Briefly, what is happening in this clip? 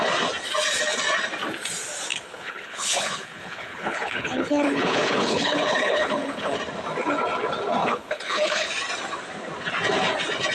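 Grain being raked and swept across a concrete drying floor: repeated short scraping rattles.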